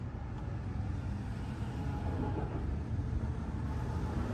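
Car on the road: a steady low rumble of engine and tyre noise that grows a little louder over the few seconds.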